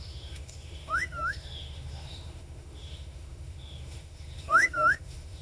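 Indian ringneck parakeets calling: short rising notes in pairs, one pair about half a second in and a louder pair near the end.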